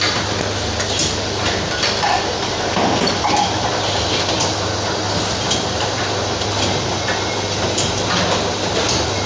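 Can water-bath inspection machine running: a steady low hum under a constant noisy background, with irregular clicks and knocks as the clamped cans move along the conveyor through the water, a cluster of louder knocks about three seconds in.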